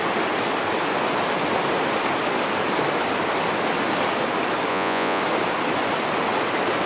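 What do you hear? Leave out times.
Spring-fed river rushing fast over a shallow stony bed in white-water riffles: a steady, even rush of water with no breaks.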